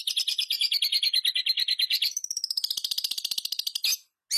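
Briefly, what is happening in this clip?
Long-tailed shrike (pentet) singing.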